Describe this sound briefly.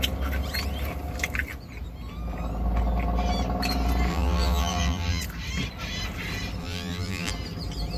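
Close chewing and mouth clicks from someone eating fried chicken, with birds chirping and a low steady hum underneath.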